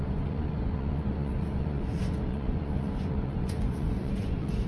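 Steady machine hum, typical of the air-conditioning unit that keeps a saffron grow room at a set cool temperature, with a few faint rustles from handling the dry shoots.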